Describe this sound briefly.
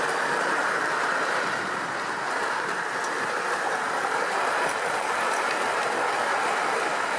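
Small handmade rail trolley rolling along railway tracks.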